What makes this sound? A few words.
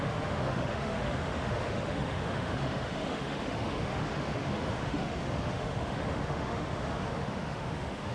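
waterfall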